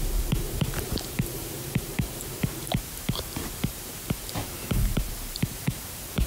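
Stylus tip tapping and tracing on a tablet's glass screen while handwriting: a string of faint, irregular clicks, about three a second.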